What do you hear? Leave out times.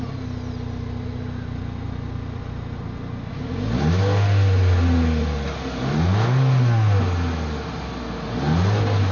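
The 2023 Mitsubishi Eclipse Cross's 1.5-litre turbocharged four-cylinder, heard at its single exhaust outlet.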